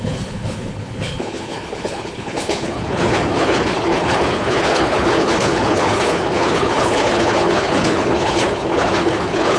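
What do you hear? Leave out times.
Passenger train's wheels clattering over rail joints and points as it gathers speed, heard through an open coach window. It grows louder.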